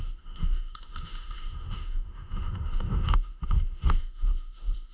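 Footsteps crunching on wood-chip mulch and gravel, an irregular run of thumps and crunches, a few of them sharper and louder in the second half.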